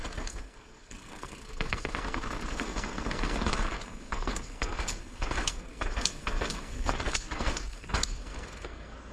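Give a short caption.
Specialized Kenevo e-mountain bike rattling over rough ground, with rapid knocks from the tyres and frame over a steady deep rumble.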